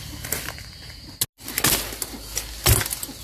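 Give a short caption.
Machete hacking through woody cassava stems: a series of sharp chops at irregular intervals, with the rustle of the leafy stalks being handled. A faint steady insect buzz sits behind.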